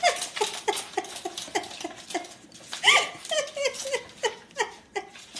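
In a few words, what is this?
cat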